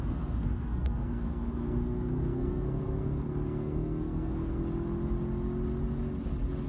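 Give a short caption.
A 2017 Chevrolet Camaro SS's 6.2-litre V8 under hard track driving, heard from inside the cabin. Its pitch repeatedly climbs under acceleration and drops under braking and gear changes, over a steady low rumble.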